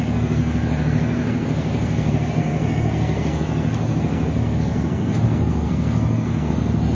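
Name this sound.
boat engine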